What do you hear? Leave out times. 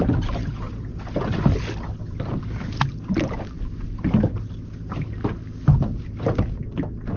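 Small waves slapping against the hull of a drifting inflatable boat, with many short knocks and splashes over a low steady hum.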